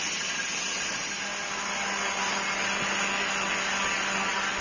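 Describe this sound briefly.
Belt grinder driven by an angle-grinder motor running, sanding a wooden axe handle, its whine dipping in pitch as the wood is pressed to the belt.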